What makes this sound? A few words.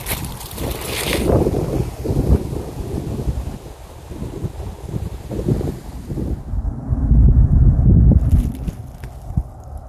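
wind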